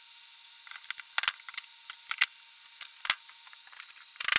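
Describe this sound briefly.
A TPU print being peeled off a polycarbonate build sheet, with the sheet flexing: scattered clicks and short crackles.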